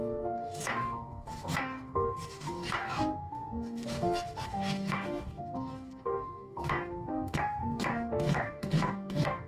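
Chef's knife slicing through a head of cabbage onto a wooden cutting board, with crisp, irregular cutting strokes that come faster in the second half.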